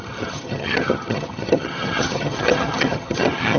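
Screwdriver bit working at a rounded-out screw on a metal RV breaker-panel cover: a handful of irregular sharp clicks and scrapes as the tip slips in the stripped head without turning the screw.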